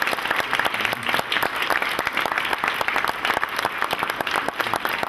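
A group of people applauding: many hands clapping in a dense, steady patter.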